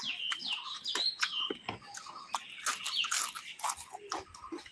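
Close crunching and crackling as crisp fried papad is broken and chewed, loudest about three seconds in, with small birds chirping in the background over the first second or two.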